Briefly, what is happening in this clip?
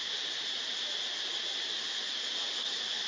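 Steady, high-pitched chorus of insects, with no other sound standing out.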